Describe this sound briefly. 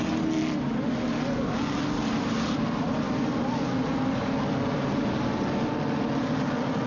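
A pack of stock cars racing on a short paved oval, many engines running together in a loud, steady drone whose pitch rises and falls as the cars lap through the turns and past the straight.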